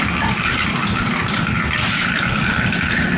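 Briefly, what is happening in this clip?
Warm engine oil trickling from a pit bike's drain-plug hole into a plastic drain pan: a thin steady stream spattering, with scattered drips.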